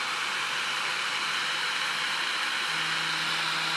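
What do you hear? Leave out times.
Disc spinning on a DVD writer's brushless spindle motor under a sensorless controller.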